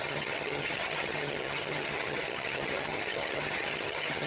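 Shallow creek flowing steadily, an even wash of running water.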